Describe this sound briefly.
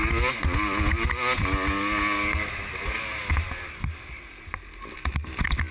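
Dirt bike engine under way on a motocross track, its pitch climbing and falling again several times as the rider opens and closes the throttle, with wind rumble on the microphone and short knocks.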